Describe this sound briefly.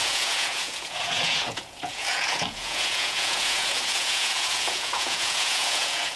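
Plastic grocery bag rustling and crinkling while food packages and a plastic container are handled on a wooden counter.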